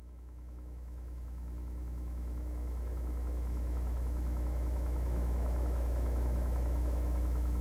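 Piper single-engine light aircraft's piston engine idling on the ground, a steady low drone heard in the cockpit, fading in over the first few seconds. A single click near the end.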